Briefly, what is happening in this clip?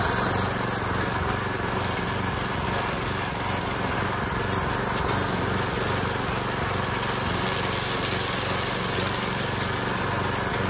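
Gas-powered walk-behind wheeled string trimmer running steadily as it is pushed through thick, tall grass, its small engine humming at an even pitch and level.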